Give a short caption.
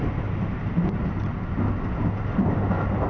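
Steady low rumble of an electric train running at speed, heard from inside the carriage: wheels on rails with a few brief knocks here and there.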